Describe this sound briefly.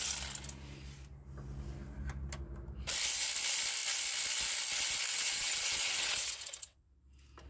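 A hand ratchet clicking as bolts are run in during reassembly, with a steady low hum throughout.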